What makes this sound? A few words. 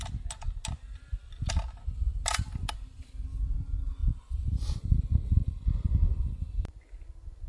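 rifle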